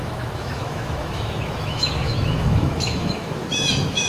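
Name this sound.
bird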